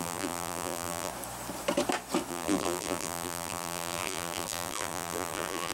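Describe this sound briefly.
A cordless drill/driver runs in three short bursts, each spinning up, as it backs out tight screws. After the bursts come scattered small clicks and knocks of the loosened screws and panel being handled.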